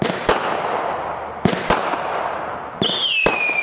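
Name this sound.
firework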